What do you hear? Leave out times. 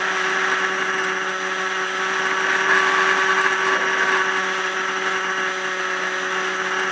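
Electric motor and pusher propeller of a Multiplex EasyStar RC plane running steadily in flight, a constant whine with many overtones, heard from a camera mounted on the plane over the rush of air. The sound swells and eases a few times as the plane flies.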